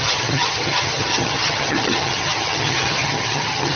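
A silicone spatula scraping a frying pan, faint, with a few soft scattered taps as fried pork cracklings and seasoning are pushed out of the pan into a plastic bowl.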